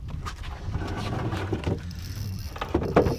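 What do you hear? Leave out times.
Steady low rumble of wind on the microphone and the fishing boat at sea.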